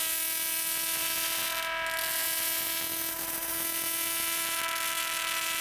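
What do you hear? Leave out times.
A small Slayer exciter Tesla coil arcing from its stainless steel top load.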